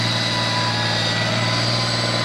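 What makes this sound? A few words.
tractor engine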